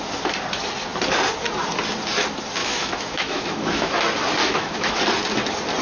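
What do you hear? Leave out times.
Soft, irregular rustling and rubbing handling noises.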